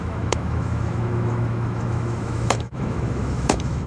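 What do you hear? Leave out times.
A baseball smacking into a leather catcher's mitt again and again.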